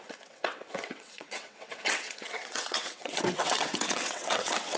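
Hands opening a cardboard trading-card box: irregular crinkling, tearing and clicking of cardboard and plastic wrapping, sparse at first and busier from about two seconds in.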